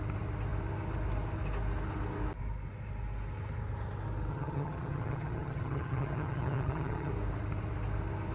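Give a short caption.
Crawler bulldozer's diesel engine running steadily with a strong low drone while it works.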